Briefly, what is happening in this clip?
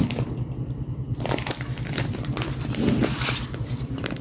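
Plastic packaging crinkling and rustling in irregular crackles as raw sausages are handled and squeezed out of a plastic bag, over a steady low hum.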